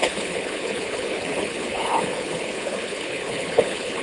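Floodwater rushing fast down a dirt track turned into a stream, a steady rushing noise. Two sharp knocks stand out, one just after the start and one near the end.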